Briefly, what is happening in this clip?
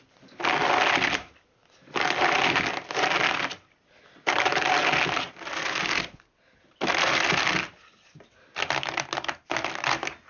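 Wool being carded on a wooden box carder with nail teeth.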